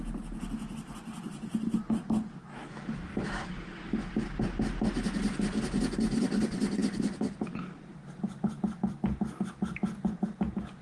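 Colored pencil shading on paper: quick, scratchy back-and-forth strokes in runs, with a short lull about eight seconds in.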